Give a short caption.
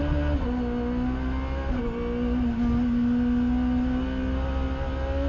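Race-prepared VW Scirocco rally car's engine heard from inside the cockpit, running hard up a hill climb. The revs climb and drop again and again with gear changes.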